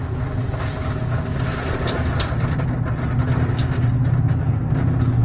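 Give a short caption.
Touch-free automatic car wash working over the car, heard from inside the cabin: a steady low rumble of spray and machinery on the body.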